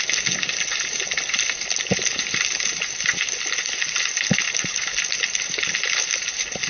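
Underwater ambience picked up through a camera's waterproof housing: a steady hiss with a dense, irregular crackle of sharp clicks.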